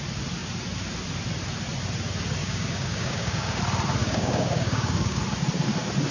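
Outdoor background noise: a steady hiss over an irregular low rumble, growing somewhat louder in the second half, with a brief mid-pitched patch about four seconds in.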